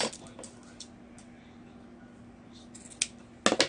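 Sewing shears snipping through a stack of folded satin ribbon: a sharp cut right at the start, a couple of fainter clicks, then a loud double snip near the end.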